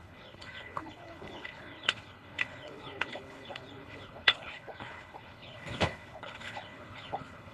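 Chickens clucking, with many short, high, falling peeps. Several sharp clinks of a metal spoon against an aluminium kadai cut through, the loudest about five and nearly six seconds in.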